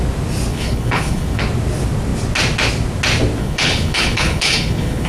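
Chalk writing on a chalkboard: a run of sharp taps and short scratches as strokes are drawn, sparse at first and coming thick and fast in the second half.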